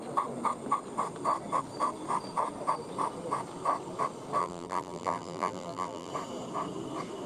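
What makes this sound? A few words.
model locomotive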